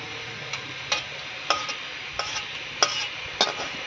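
Metal spatula scraping and knocking against a metal kadai as fried prawns are pushed out into a pot: about five sharp scrapes a little over half a second apart, over a steady hiss.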